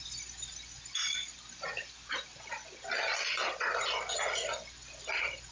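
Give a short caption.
Kitchen handling sounds.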